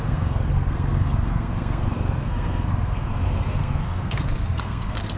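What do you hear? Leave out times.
Open-air riverbank ambience: a steady low rumble under a thin, steady high whine.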